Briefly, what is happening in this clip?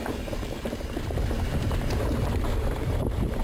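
Mountain bike descending a dusty trail at speed, heard from a camera on the rider: steady wind rumble on the microphone with tyre noise and the clatter of the bike over rough ground.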